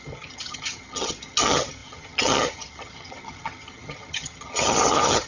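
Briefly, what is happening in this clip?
A person eating knife-cut noodles close to the microphone: several short eating noises.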